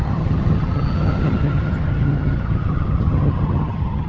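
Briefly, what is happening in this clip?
Wind rumbling on the microphone of a camera riding on a moving bicycle, over city traffic.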